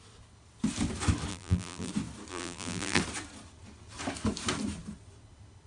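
Kittens scrambling in and against a cardboard box: scratching, rustling and knocks on cardboard in two spells, starting about half a second in and dying away about five seconds in.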